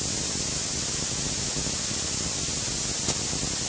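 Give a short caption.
Corona discharge on a wet insulator under high-voltage test.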